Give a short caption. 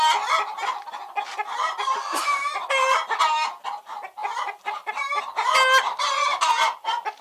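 Domestic chickens clucking and cackling in a dense, continuous stream of short, overlapping calls.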